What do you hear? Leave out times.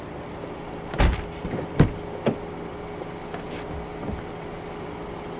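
SUV doors being shut.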